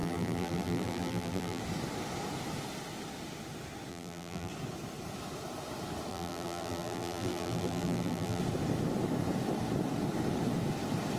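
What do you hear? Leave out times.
Steady rush of sea water and wind around a fishing boat under way, with a faint steady hum underneath.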